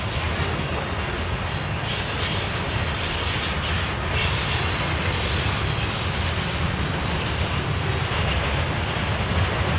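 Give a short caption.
Train passing, its railcars rolling steadily over the rails.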